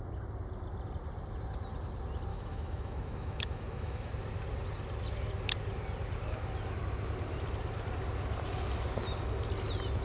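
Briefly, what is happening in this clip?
Insects chirping in a steady high pulsing chorus over the low rumble of a freight train's diesel locomotives, led by a GE C36-7, approaching from afar and slowly growing louder.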